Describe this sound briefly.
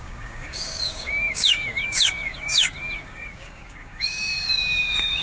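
High whistling.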